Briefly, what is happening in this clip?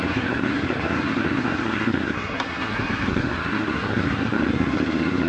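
Triumph Scrambler 1200 XC's 1200 cc parallel-twin engine running under way in city traffic, its note rising and falling as the rider opens and closes the throttle.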